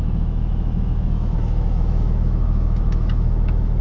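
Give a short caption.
Jaguar XF 3.0-litre twin-turbo V6 diesel idling steadily just after a cold start, warming up so the oil can circulate, heard from inside the cabin.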